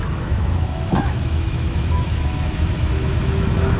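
Steady low roar of a gas stove burner running under a pan of curry gravy.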